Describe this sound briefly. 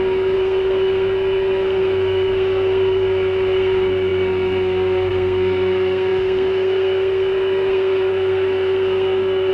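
Tow boat's engine running steadily at skiing speed.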